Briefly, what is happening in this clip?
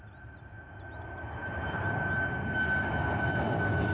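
A jet airliner passing low overhead.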